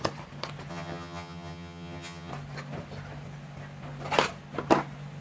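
Paperboard box of an H4 LED headlight bulb being handled and opened by hand: a few light clicks and taps, then two brief scraping rustles near the end as the bulb is slid out.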